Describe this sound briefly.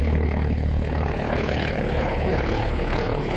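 E-flite Radian model glider's electric motor and propeller whining in flight, the pitch drifting slowly up and down.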